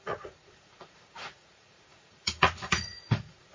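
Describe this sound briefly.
Small metal clicks and taps of 2BA spanners on the clamp bolt of a loose oil thrower on a Land Rover transfer box output housing, as the part is worked free.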